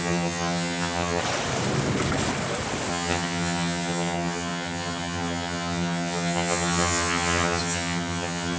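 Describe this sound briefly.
Open-sea water noise: wind buffeting the microphone over choppy waves that rush and splash, with a low rumble underneath.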